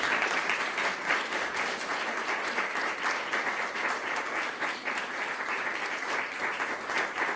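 Audience applauding steadily, many hands clapping at once, starting suddenly and running on without a break.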